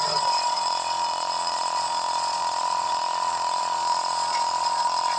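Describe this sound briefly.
Air spray gun spraying primer onto a car body: a steady hiss over the constant hum of the air compressor feeding it.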